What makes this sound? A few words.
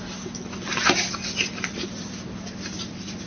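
fabric rustle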